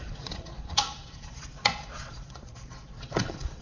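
Sharp clicks and light metallic knocks from a stainless steel Instant Pot lid as the silicone sealing ring is pressed back into the rim, four clicks spread unevenly through the handling.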